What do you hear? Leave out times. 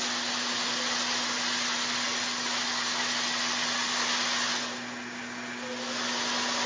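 Hot air rework station blowing a steady hiss of hot air with a steady low hum underneath, reflowing solder paste to seat a four-sided chip's legs on a motherboard.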